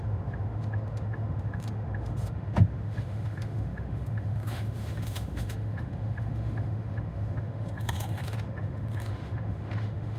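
Crunchy bites and chewing of a flaky croissant roll, with crinkles of its paper bag, over the steady low hum of a car's interior and a faint, even ticking. A sharp click about two and a half seconds in is the loudest sound.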